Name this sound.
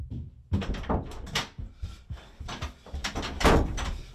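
knife cutting meat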